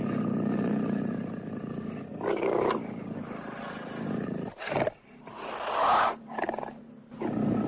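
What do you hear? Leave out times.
Cougar (mountain lion) roaring several times in a row.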